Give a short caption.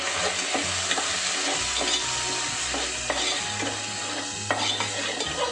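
Ginger-garlic paste, turmeric and chilli powder sizzling in hot oil in an aluminium pot as a steel ladle stirs it, with a steady hiss and frequent scrapes and clicks of the ladle against the pot.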